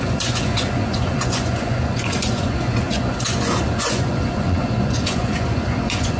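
Mouth sounds of eating noodles by hand: scattered small wet clicks and smacks of chewing, with a couple of longer slurps of noodle strands about three seconds in.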